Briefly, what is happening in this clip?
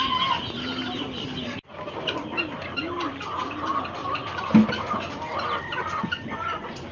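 Farmyard poultry calling: hens clucking, with a rooster crowing now and then. The calls overlap continuously.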